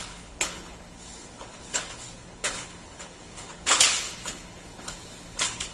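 Aluminium ladder clanking as it is handled, set against a wall and climbed: a run of sharp metal knocks a second or so apart, the loudest clatter about three and a half seconds in, over a steady low hum.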